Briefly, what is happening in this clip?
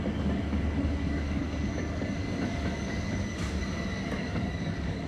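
SBB double-deck S-Bahn electric train rolling away over curving station tracks: a low wheel rumble and a steady high-pitched wheel squeal, fading gradually as it recedes.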